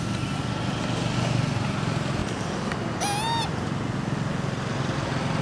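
A single short cry from a young long-tailed macaque about halfway through, rising and then falling in pitch, over a steady low rumble.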